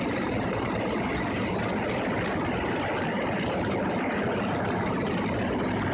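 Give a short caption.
Erickson S-64 Skycrane heavy-lift helicopter hovering with a sling load, its twin turbine engines and main rotor making a loud, steady noise.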